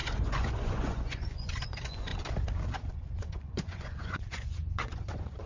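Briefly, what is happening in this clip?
Steel trowel scraping and slapping wet cement mortar onto a brick wall.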